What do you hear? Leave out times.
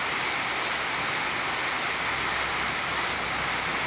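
Steady rushing noise of storm rain and floodwater.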